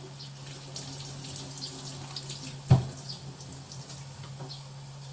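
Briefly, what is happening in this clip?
Water running from a kitchen tap into a sink, with small clinks, over a steady low hum.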